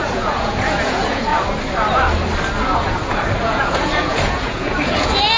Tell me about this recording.
in the Parks and the temples, Sony PCM D50+ Soundman OKM II